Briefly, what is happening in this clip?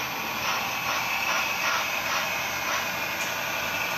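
HO-scale Märklin model train running on the layout: a steady whirring hum.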